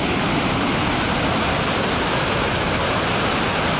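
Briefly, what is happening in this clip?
Mountain waterfall stream rushing steadily over rocks: a loud, even roar of white water.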